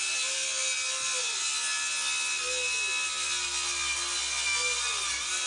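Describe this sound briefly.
Battery-powered DeWalt compact circular saw cutting through a drywall ceiling: a loud hiss of the blade through the board over the motor's whine, whose pitch sags and recovers several times under load.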